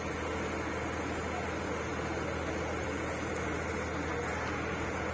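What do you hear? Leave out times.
Motor of a small wooden canal boat running steadily under way: an even, low mechanical hum that holds the same pitch and level throughout.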